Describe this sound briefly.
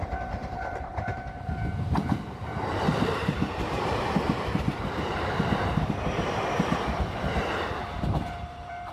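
Japanese level-crossing warning bell ringing as electric trains pass in turn. The rumble and wheel clatter of the passing trains comes in three long loud spells and drowns the bell while each train goes by.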